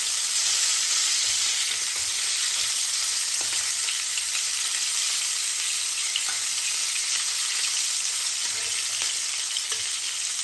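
Marinated fish pieces frying in hot mustard oil in a pan: a steady sizzle with a few faint crackles.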